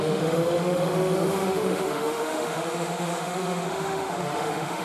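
Several stock-class 116 cc two-stroke underbone racing motorcycles running hard at race pace. Their engine notes overlap and keep rising and falling in pitch as the bikes accelerate.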